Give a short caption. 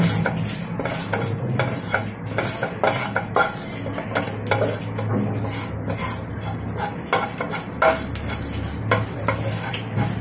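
Wooden spatula stirring and scraping cumin seeds and dried red chillies around a non-stick frying pan as they roast, with irregular light taps and clicks of the spatula against the pan.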